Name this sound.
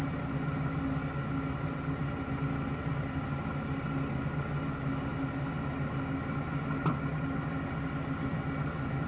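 vehicle engine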